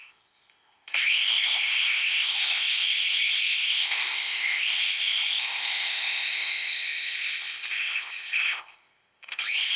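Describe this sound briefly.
Cordless angle grinder with a cutoff wheel cutting through steel chicken wire.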